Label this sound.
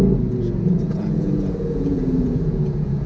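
car engine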